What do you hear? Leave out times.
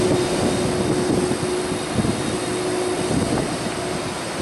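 Jet engines of a UPS McDonnell Douglas MD-11 freighter running as the three-engined jet rolls along the ground: a steady engine rush with a constant hum and a thin high whine.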